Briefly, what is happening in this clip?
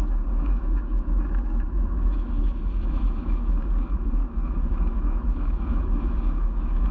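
Wind buffeting the microphone of a handlebar-mounted camera on a moving road bike: a steady, loud low rumble with a rushing noise of riding over it.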